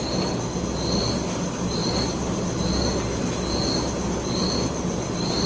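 A cricket chirping faintly at an even pace, about one short high chirp a second, over a steady high hiss and a low hum.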